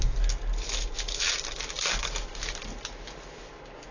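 Foil wrapper of a Topps Holiday baseball card pack being torn open by hand: crinkling and tearing for about two seconds, loudest near the two-second mark, then dying away.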